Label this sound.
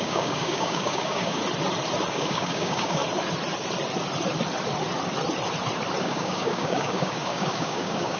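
waterfall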